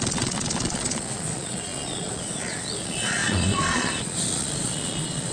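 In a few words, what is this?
toy motor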